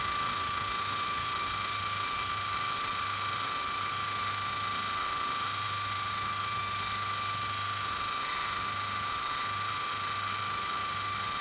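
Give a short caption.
Sculpfun S9 laser engraver with its 33-watt module and air assist running a slow engraving pass at 10 mm/s: a steady high whine over an even hiss.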